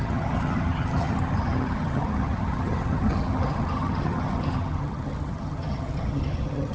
Panorama Park, Av. Panorama, Valle del Campestre, León, Gto., Mexico - Por el parque de panorama.
Around the panorama park.
I made this recording on November 30th, 2020, at 2:43 p.m.
I used a Tascam DR-05X with its built-in microphones and a Tascam WS-11 windshield.
Original Recording:
Type: Stereo
Esta grabación la hice el 30 de noviembre de 2020 a las 14:43 horas.